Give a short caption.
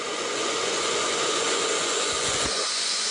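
Electric ducted fan (EDF) running at high speed, blowing through a 3D-printed mock-up turbine: a loud, steady rushing whine with fixed tones.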